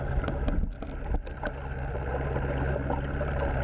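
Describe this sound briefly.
Steady underwater rumble and low hum, with a wash of gurgling water noise and a few faint clicks, as picked up by a submerged camera.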